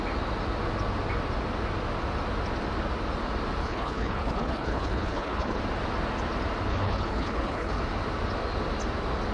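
Steady outdoor background rumble and hiss, heaviest in the low end, with a few faint short high chirps near the end.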